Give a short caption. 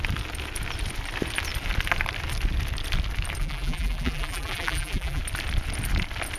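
Bicycle ridden along a tarmac path: a steady low rumble of wind and tyres, with frequent small clicks and rattles.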